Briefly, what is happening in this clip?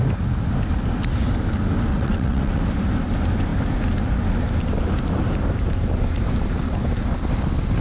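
Wind rushing over the microphone of a camera on a moving motorcycle, a steady low noise over the bike's running engine, with a few faint ticks.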